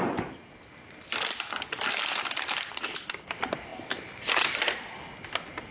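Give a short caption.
A plastic pastry bag crinkles as it is stretched over a jar. After a thump, a spatula scrapes thick choux dough into the bag, with irregular scraping, clicks and plastic rustling.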